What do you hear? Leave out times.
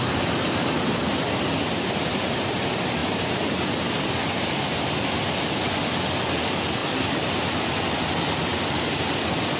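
Overflowing spring water rushing steadily over rocks, a loud, even rush with no breaks, the spring in spate after heavy rain.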